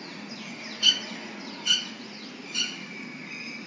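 A bird chirping three times, short pitched calls a little under a second apart, over faint background hiss.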